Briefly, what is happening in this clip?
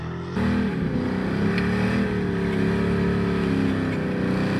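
Engine of a modified off-road 4x4 truck revving hard under load as its tires spin in mud.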